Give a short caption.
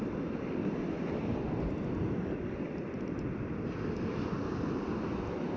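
Steady roar of breaking ocean surf, with wind buffeting the microphone.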